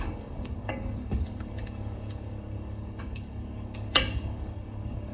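Wooden spatula stirring thick chicken filling in a white enamelled pan, with scattered light ticks and scrapes and one sharp knock about four seconds in.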